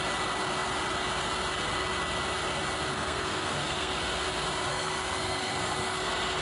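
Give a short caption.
Jet airliner engines: a loud, steady rush with a thin steady whine over it, unchanging throughout.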